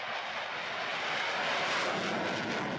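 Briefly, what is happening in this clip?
Loud F-16 Fighting Falcon jet noise.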